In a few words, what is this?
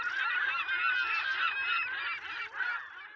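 bird flock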